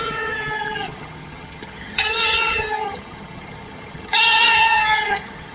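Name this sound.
cat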